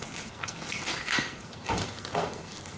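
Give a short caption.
Water running and splashing.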